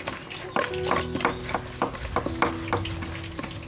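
A cleaver chopping on a cutting board in sharp, uneven strokes, about two a second.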